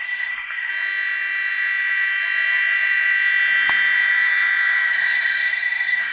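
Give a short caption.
E-flite Blade mSR micro RC helicopter in flight: a steady, high-pitched, wasp-like buzz from its small electric motors and rotor.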